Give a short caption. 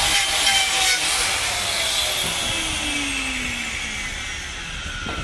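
Angle grinder with an abrasive disc grinding a bull's hoof during trimming.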